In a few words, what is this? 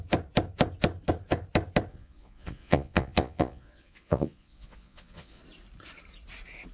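wood tapping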